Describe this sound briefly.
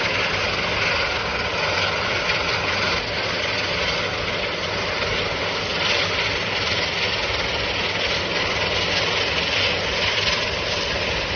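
Canadair CL-415 water bombers' turboprop engines running on the ground during engine power checks, a steady loud noise.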